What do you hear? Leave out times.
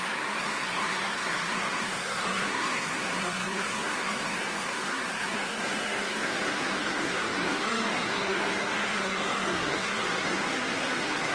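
A diesel train passing close by.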